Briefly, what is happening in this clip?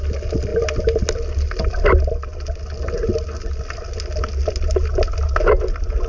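Underwater sound picked up by a camera submerged in the sea: a steady low rumble of water movement, with scattered sharp clicks and knocks.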